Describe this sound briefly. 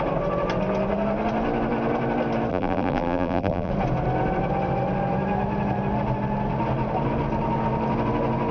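Ford Ka rally car's engine heard from inside the cabin at speed on gravel.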